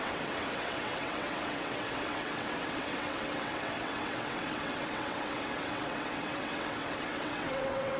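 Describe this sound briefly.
Sawmill headrig machinery running steadily as a saw cuts through a log, a dense, continuous mechanical whir.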